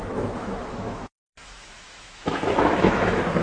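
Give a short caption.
Rolling thunder from a thunderstorm.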